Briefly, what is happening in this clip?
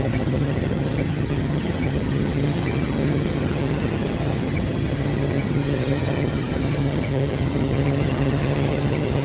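CSX double-stack intermodal train passing at steady speed: the well cars' steel wheels rumbling and clattering over the rails, with thin high wheel squeals at times.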